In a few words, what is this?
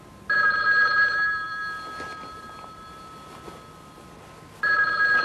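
telephone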